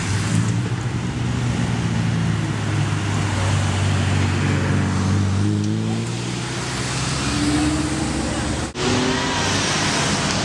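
Exotic sports and luxury cars driving slowly past one after another, including an Aston Martin, a Lamborghini Gallardo and a Rolls-Royce Phantom, their engines running at low revs with the note rising and falling as each goes by. The sound breaks off abruptly about eight and a half seconds in.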